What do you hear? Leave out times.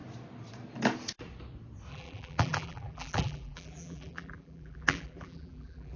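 About seven scattered sharp clicks and knocks from handling a 21 V AC/DC charger adapter as it is plugged into a wall socket and its DC plug is pushed into a cordless drill's 21 V battery pack. A faint low steady hum runs under them.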